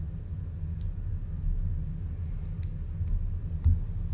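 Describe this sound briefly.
Plastic Lego bricks clicking and tapping as pieces are handled and pressed together, in scattered single clicks.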